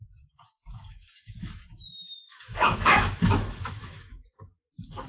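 Dogs wrestling on carpet: irregular scuffling and thumps of paws and bodies, a brief high whine about two seconds in, then a loud bark about three seconds in.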